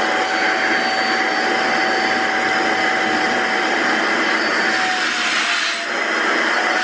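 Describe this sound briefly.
Small electric vacuum pump running steadily, drawing the air out of a vacuum storage bag, a steady whine over a loud hiss.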